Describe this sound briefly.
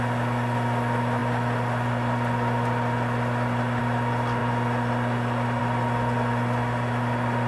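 Metal lathe running steadily at about 320 RPM with an even mechanical hum while a relieved-centre form tool takes a wide undercut cleanly, without chatter.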